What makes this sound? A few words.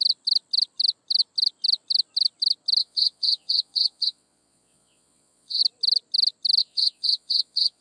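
insect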